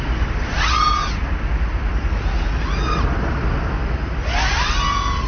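Small FPV racing quadcopter's brushless motors whining, rising and falling in pitch three times as the throttle is punched during aerobatics, with the last whine the longest. A steady low rumble runs underneath.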